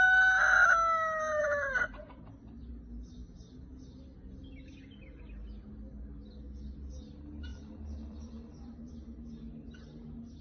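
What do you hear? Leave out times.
Red rooster crowing.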